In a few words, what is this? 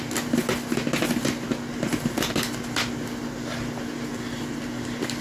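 food chopper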